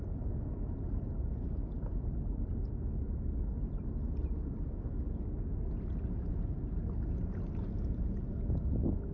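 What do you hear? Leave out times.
Steady low rumble of wind on the microphone over harbour water washing against the rocks.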